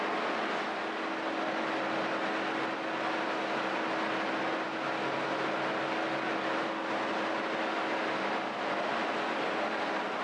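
Steady machine noise: a continuous rushing hiss over a constant low hum, without pauses or changes.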